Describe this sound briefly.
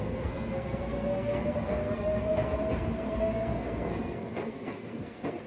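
Tobu 8000-series electric commuter train pulling out of the station.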